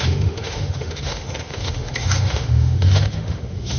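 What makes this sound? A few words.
shovel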